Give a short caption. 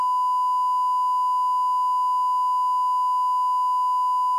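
Broadcast line-up test tone accompanying colour bars: a single steady 1 kHz sine tone held at one pitch and level, unbroken.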